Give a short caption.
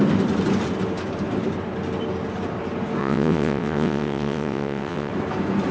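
City bus driving, heard from inside: the engine and drivetrain hum steadily over road noise, swelling a little now and then.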